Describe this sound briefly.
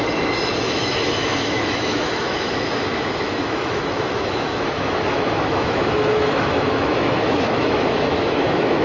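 Freight cars of a Conrail freight train rolling past on curved track, a steady rumble with wheel clatter.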